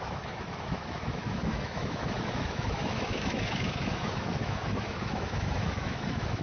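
Wind buffeting the microphone as it moves through street traffic, over a low rumble of motorcycle and car engines.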